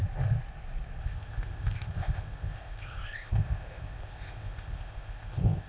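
Underwater sound: a steady low rumble and faint hum of water against the camera housing, with soft thuds, and one short rising killer whale call about three seconds in.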